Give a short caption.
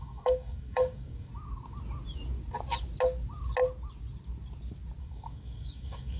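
About a dozen sharp, hollow knocks at irregular intervals, several in quick pairs, each with a short ringing pitch, over a steady high whine.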